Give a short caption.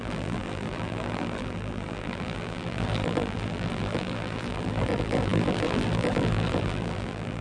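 Wind-driven rain lashing a window in a storm with gusts over 90 mph.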